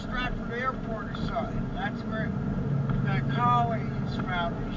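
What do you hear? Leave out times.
Car driving, heard from inside the cabin.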